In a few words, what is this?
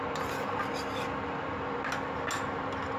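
ladle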